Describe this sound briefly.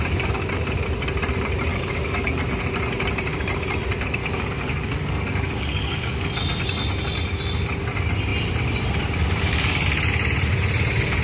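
Belt-driven sugarcane juice crusher running steadily while crushing cane, a continuous low mechanical rumble.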